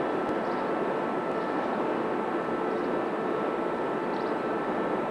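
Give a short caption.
Train noise in a station: a steady mechanical drone with several high, steady whining tones as a Class 310 electric multiple unit draws slowly along the platform.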